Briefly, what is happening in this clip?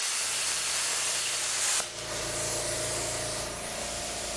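Harbor Freight Titanium 65-amp plasma cutter cutting through a steel steering shaft, a steady hiss of the plasma arc and air.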